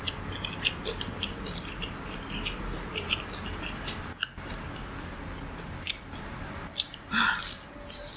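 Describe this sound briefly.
Close-miked crunching and chewing of crispy fried food.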